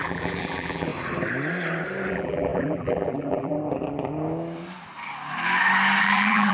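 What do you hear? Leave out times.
Rally cars driven hard through track corners one after another. The engines rev high and drop back with gear changes, with tyres skidding as the cars slide.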